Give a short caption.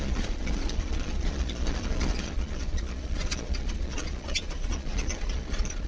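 Steady engine and road rumble of a vehicle driving over a rough dirt road, with frequent short knocks and rattles from the bumps.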